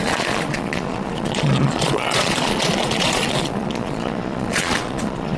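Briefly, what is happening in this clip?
Plastic chip bag crinkling as hands handle and dig into it: scattered small crackles.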